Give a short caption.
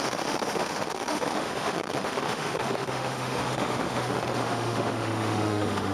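BMW E34 race car's engine heard from inside the stripped cabin, pulling hard through the gears.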